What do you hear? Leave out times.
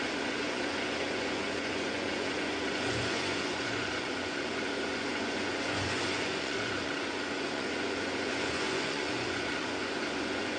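Toyota 2AZ-FE four-cylinder engine idling steadily with a smooth, even hum, its balancer shaft freshly replaced. It runs with a normal engine sound, free of the rough noise from the oil pan area that a failing balancer shaft gives.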